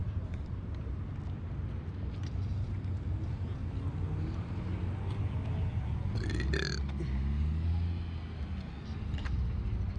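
A car's engine and exhaust rumbling at low revs, with a deep burble and a pitch that drifts up and down slightly. A brief, sharp, higher-pitched sound cuts in about seven seconds in.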